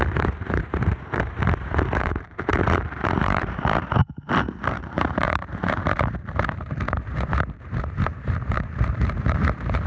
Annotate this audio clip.
Sound effects > Other
I used the Jez Riley French 'Ecoutic' contact microphone with probe to record the probe moving along the outside of an orange.
Contact, friction, Mic, movement, Scratch, scrathing